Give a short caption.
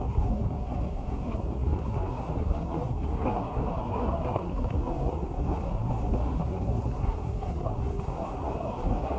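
Wind rushing over the microphone together with the steady scrape of a snowboard riding down a groomed slope.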